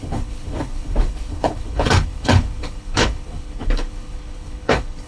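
Clicks and knocks as a solar charge controller is handled and fitted against the shed wall. About five sharp knocks fall in the second half, the loudest just after two seconds in, over a faint steady hum.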